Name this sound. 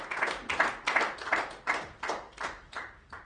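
applause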